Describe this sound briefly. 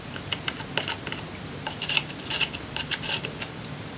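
Pointed metal tip of small scissors scraping pressed eyeshadow out of a plastic compact palette.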